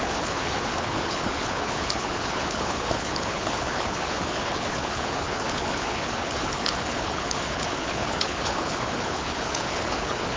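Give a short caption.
Steady rain falling, an even wash with many small, scattered drop ticks.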